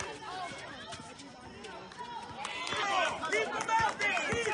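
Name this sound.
basketball game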